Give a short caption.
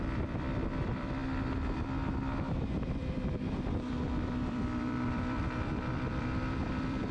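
A car driving at steady speed: a steady engine hum that drifts slightly up and down in pitch, over road and wind noise.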